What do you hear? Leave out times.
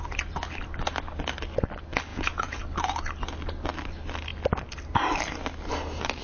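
Close-up mouth sounds of a person biting and chewing a green filled bun.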